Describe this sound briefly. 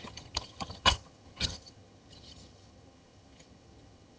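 Close-up handling noises from nail-art work.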